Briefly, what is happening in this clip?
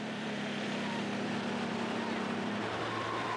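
Pickup truck engine held at high revs under heavy load, its rear tyres spinning in loose sand with a steady rushing spray of dirt.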